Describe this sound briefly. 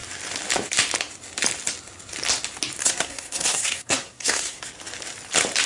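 Hands crushing and crumbling chunks of blue-dyed gym chalk over a heap of chalk powder: a steady, irregular crunching made of many small crackles and snaps.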